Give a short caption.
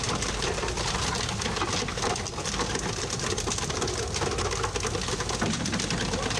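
Steady, dense splashing of the sea surface against the side of a pole-and-line tuna fishing boat, hissing like heavy rain on water, over the low, steady running of the boat's engine.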